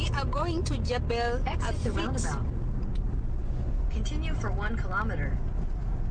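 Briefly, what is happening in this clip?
Inside a moving car: a steady low rumble of road and engine noise.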